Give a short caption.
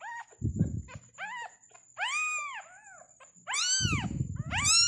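Newborn kittens mewing during bottle-feeding: high-pitched cries that rise and fall in pitch, coming one after another with hardly a pause. Several dull bumps are heard among the cries.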